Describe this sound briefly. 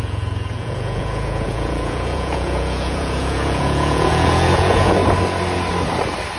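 Street traffic.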